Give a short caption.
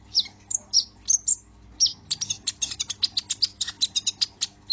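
Male kolibri ninja, a purple-throated sunbird, singing on and on: a fast string of high, thin chirps and short rattling trills with only brief pauses.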